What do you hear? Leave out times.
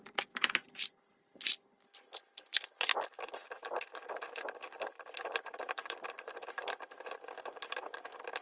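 A metal spoon tossing cut broccoli stems in a glass bowl.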